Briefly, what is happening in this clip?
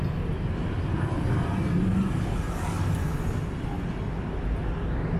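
Busy city road traffic: a steady low rumble of engines and tyres, with a few louder swells as vehicles pass.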